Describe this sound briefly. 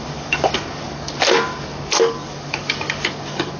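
A steel hand tool clinking and tapping against the crankshaft and main bearing caps of a stripped-down Daewoo Lanos engine block.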